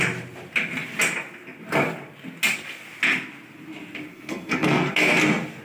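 Irregular metallic clanks and scrapes of a long-handled wrench working the transit bolts out of the steel back panel of a Bosch washing machine, about ten knocks in all, the loudest near the end.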